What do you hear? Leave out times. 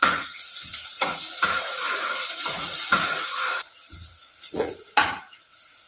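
A metal spoon scraping and knocking against the inside of a pressure cooker as onions are stirred in hot oil, over a sizzle that fades as it goes.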